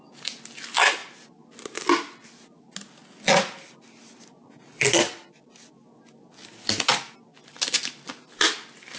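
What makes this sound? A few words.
duct tape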